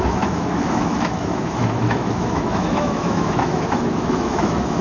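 Small kiddie-ride train rolling past on its track, with a steady rumble and wheels clicking at irregular intervals.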